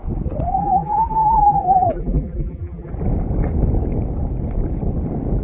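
Wind buffeting the microphone in a steady low rumble. About half a second in, a single clear tone rises, holds briefly and falls away over about a second and a half.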